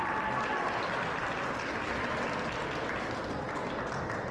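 Audience applauding in a gymnasium: a steady clatter of many hands clapping, easing off near the end.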